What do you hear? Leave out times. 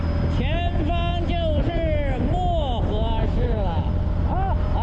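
Motorcycle engine running steadily at road speed under wind and road noise. A man's voice calls out and laughs over it at times.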